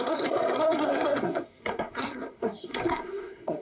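Bernina sewing machine stitching steadily through layered canvas, sewing a pocket dividing line, then stopping about two seconds in. A few short clicks follow.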